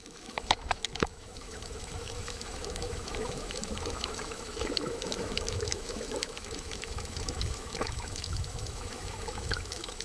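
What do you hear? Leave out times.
Underwater sound picked up by a camera held below the surface on a coral reef: a muffled rumble and swish of moving water with a steady hum and a constant crackle of tiny clicks.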